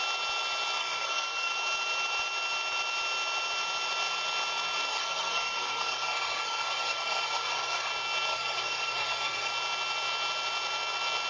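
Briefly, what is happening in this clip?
High-speed auxiliary spindle on a G0704 milling machine running and milling aluminium plate with a small end mill at a 50 inch-per-minute feed: a steady high whine over cutting hiss.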